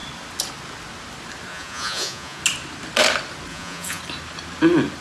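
A person eating seafood from a seafood boil: quiet chewing and mouth noises with a few sharp smacks, the loudest a little over two and a half seconds in, and a short hummed "mm" near the end.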